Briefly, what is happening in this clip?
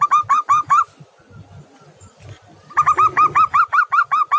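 Zebra dove (perkutut) singing.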